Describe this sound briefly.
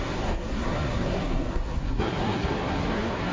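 Excavator and dump-truck engine running while sand is loaded, with wind buffeting the microphone and surf behind; the sound changes abruptly several times.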